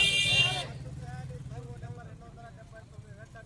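A vehicle horn sounds once for about a second near the start, loud, over the low rumble of a passing motor vehicle, with people talking.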